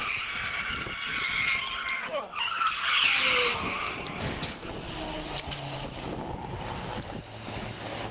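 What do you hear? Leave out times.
Highway traffic noise.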